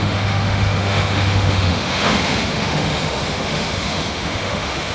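A Yamaha F115 four-stroke outboard runs with a steady low hum that drops away about one and a half seconds in as the boat throttles back off the plane. Wind on the microphone and water wash continue under it.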